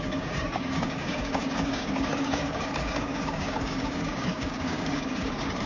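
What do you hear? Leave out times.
Steady running noise of a 7 1/4 inch gauge Romulus live steam locomotive moving along the track, heard from close behind on the driving position: the engine working and its wheels running on the rails.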